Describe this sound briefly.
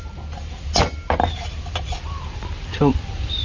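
Cooking utensils clinking and knocking against a pot and dishes.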